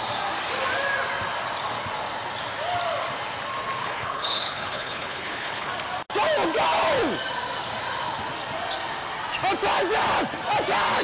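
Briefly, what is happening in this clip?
Basketball game sounds in a large, echoing hall: a ball dribbling and short sneaker squeaks on the hardwood court under a constant din of voices.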